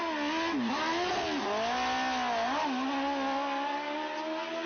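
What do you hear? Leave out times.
Racing car engine revving hard on a tarmac stage, its pitch rising and falling again and again with gear changes and throttle lifts through the bends.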